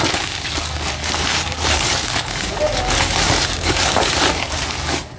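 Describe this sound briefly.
Packaging crinkling and tearing as a parcel is unwrapped by hand, with sharp clicks and taps now and then.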